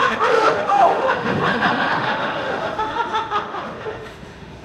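Audience laughing together in a theater. The laughter swells at the start and dies away about four seconds in.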